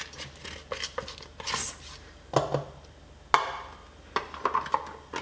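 Chopped toasted almonds being scraped and tipped from a plastic bowl into a stainless-steel mixing bowl of flour: a run of light clicks, taps and rustling, with a sharper knock about three and a half seconds in.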